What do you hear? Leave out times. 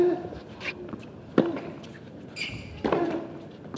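Tennis rally on a hard court.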